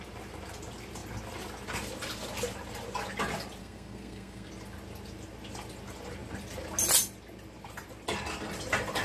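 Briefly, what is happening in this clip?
Dishes, pans and cutlery clinking and clattering as they are washed at a kitchen sink and loaded into the rack and cutlery basket of a countertop dishwasher, with some water at the sink.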